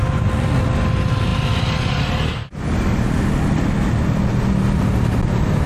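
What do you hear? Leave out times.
KTM Duke 390 single-cylinder engine running as the motorcycle rides along at moderate road speed, with wind rushing over the action camera's microphone.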